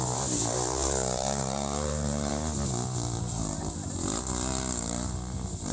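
Off-road trail motorcycle engine revving hard, its pitch rising and falling several times as the throttle is worked on a steep climb.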